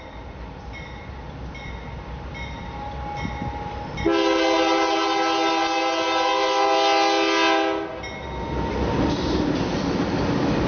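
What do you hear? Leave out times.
Freight diesel locomotive's multi-chime air horn: a short blast.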